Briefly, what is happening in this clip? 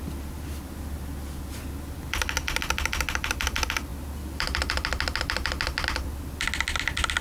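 Typing on a custom mechanical keyboard: a KBD67 V3 aluminium-case board with lubed Strawberry Milk tactile switches on an FR4 plate, no case foam, and GMK keycaps, giving a deeper, thocky keystroke sound.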